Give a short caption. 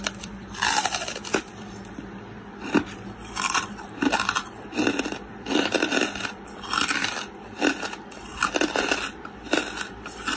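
Close-miked biting and chewing of lump charcoal chunks.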